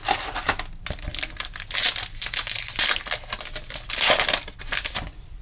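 Foil wrapper of a Donruss Optic football card pack being torn open and crinkled by hand, a run of crackling rips with the loudest tears about one and a half, two and a half and four seconds in.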